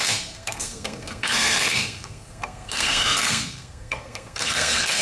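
Cordless grease gun running in four short bursts, each about half a second, pumping grease into the front suspension's ball-joint fittings.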